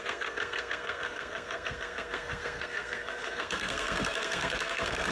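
Electric hand mixer running, its beaters churning flour into batter in a stainless steel bowl with a fast, even rattle over a steady motor hum. It gets louder about three and a half seconds in.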